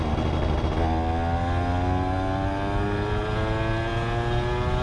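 Yamaha F1ZR's two-stroke single-cylinder engine, breathing through a CLD C1 aftermarket exhaust, accelerating under load while riding. From about a second in, its pitch rises steadily as it pulls up through the mid-range revs.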